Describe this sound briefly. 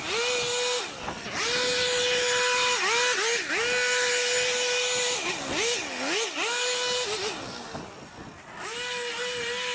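Handheld leaf blower running at full power, its steady whine dipping briefly several times as the trigger is eased.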